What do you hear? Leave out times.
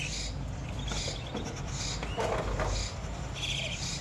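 Caged birds calling.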